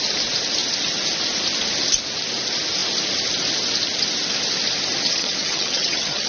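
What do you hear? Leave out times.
Heavy rain pouring down in a rainstorm, a steady, even hiss.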